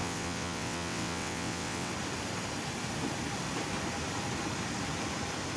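Steady, even rushing background noise with no distinct events, only a faint small knock or two.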